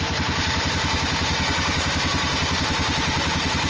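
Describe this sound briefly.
Band saw mill running steadily as its blade cuts lengthwise through a large albasia (sengon) log. The machine's drone stays at a constant level with a fast, even low-pitched pulsing and a steady high whine.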